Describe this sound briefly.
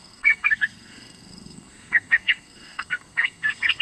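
Young yellow-vented bulbul calling.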